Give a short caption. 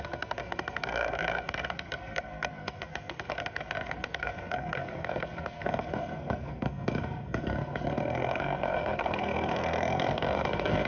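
Greeves two-stroke single-cylinder motorcycle ridden on the street.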